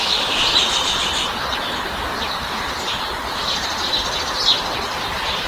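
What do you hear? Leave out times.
Small birds chirping and twittering, high-pitched and busy in two spells, over a steady outdoor background hiss.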